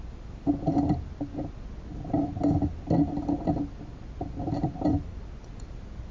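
A series of light knocks and clicks from small hard objects handled on a desk, in uneven clusters from about a half to five seconds in.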